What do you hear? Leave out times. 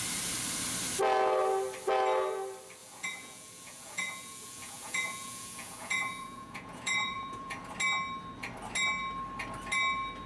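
Amtrak passenger train departing, led by a cab-control car. A loud hiss of air comes first.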